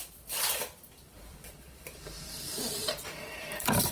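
Handling noise: faint rustling that slowly builds over a couple of seconds, ending in a sharp, loud crackle just before the end.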